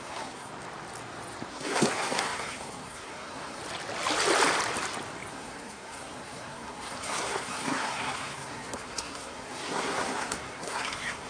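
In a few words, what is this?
waves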